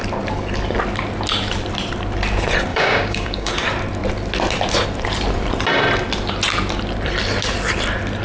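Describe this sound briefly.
Two people eating pork leg curry with their hands: wet bites, smacks and chewing as meat is torn from the bone, in irregular short clicks, over a low steady hum.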